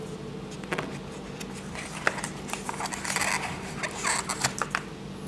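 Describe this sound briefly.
Paper-and-card packaging rustling and crinkling as the coiled USB-C cable is worked out of its holder in the phone box's inner tray.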